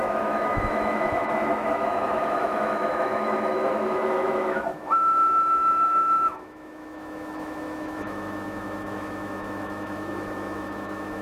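Stepper motors of a 6040 CNC router whining as the machine homes its axes: a steady whine of several tones for about five seconds, then a louder single-pitched whine for about a second and a half that stops abruptly, then a quieter steady low hum.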